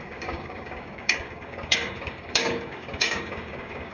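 Hammer blows on steel during the boom pin fitting of a Cat 424B backhoe loader: four sharp metallic strikes about two-thirds of a second apart, each with a brief ring.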